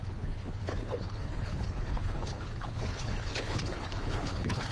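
Boat engine running with a steady low hum while the boat sits in rough water, with wind buffeting the microphone and scattered small knocks and splashes.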